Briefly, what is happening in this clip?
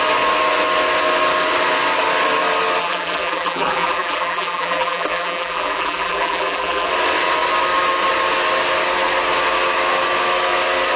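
Semi-automatic granite polishing machine running, its spinning abrasive head grinding a wet black granite slab with a steady motor whine and hiss.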